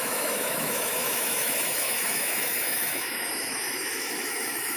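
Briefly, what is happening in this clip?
River water rushing over rocks.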